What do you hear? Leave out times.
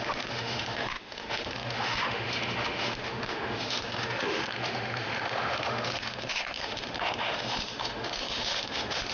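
Aluminium-foil-wrapped paper parabola crinkling and rustling in the hands as it is fitted onto a wireless router's antenna. Irregular small crackles come throughout, over a steady low hum.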